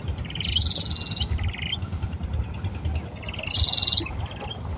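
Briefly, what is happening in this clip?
Coucal nestlings begging.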